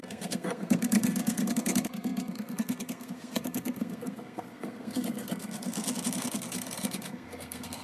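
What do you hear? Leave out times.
Electric orbital sander running steadily.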